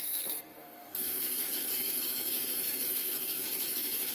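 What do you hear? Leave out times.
Bandsaw running and cutting into a thick wooden slab, a steady high whine over the rasp of the blade in the wood.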